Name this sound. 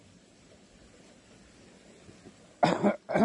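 cough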